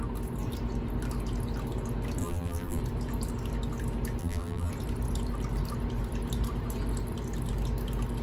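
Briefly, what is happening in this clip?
Small solar fountain in a medaka biotope tub, water trickling and dripping steadily back into the tub as a continuous patter of fine drips, with a faint steady hum underneath.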